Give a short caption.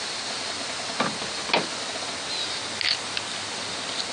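A handful of sharp clicks and taps as fishing tackle is handled on a car's roof.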